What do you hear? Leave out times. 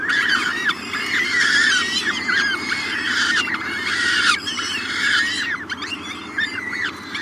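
Peregrine falcon chicks giving food-begging calls as they are fed.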